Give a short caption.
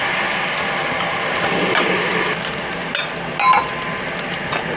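Ceramic plates and glassware clinking and knocking as they are lifted out of a dishwasher and set down on a fabric drying mat: many separate sharp clinks.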